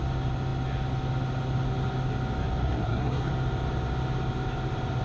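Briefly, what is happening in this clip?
Cessna 172's piston engine and propeller droning steadily, heard inside the cabin in flight.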